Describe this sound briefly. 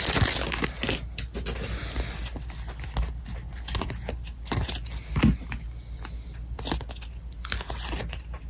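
Trading cards and their foil pack wrapper handled.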